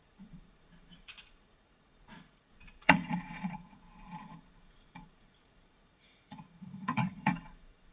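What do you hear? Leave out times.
Kitchen handling noises.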